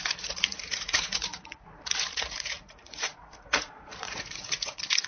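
Plastic packaging crinkling as it is handled and torn open, in several bursts of rapid crackles.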